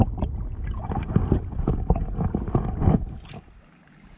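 Stream water splashing and sloshing right at the microphone in irregular surges. About three and a half seconds in it stops abruptly, leaving only a faint steady hiss of the flowing stream.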